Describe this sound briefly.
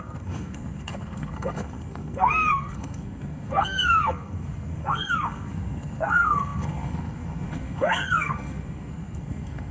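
A kitten meowing repeatedly.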